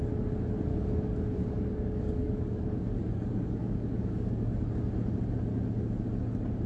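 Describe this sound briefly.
Steady road and engine noise inside a moving car's cabin while cruising.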